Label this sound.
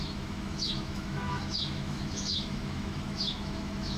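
bird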